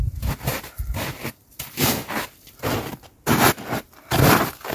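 Footsteps crunching in old spring snow, about two steps a second, getting louder as the walker comes right up to the microphone, with the loudest crunch near the end.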